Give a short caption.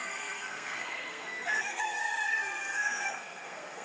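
Roosters crowing among clucking chickens, with several calls overlapping.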